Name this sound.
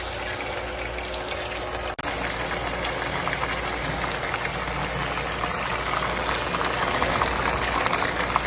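frying oil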